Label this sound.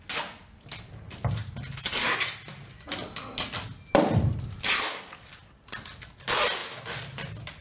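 adhesive tape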